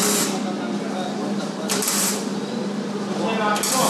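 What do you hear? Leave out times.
Arc welding on a steel bench stand.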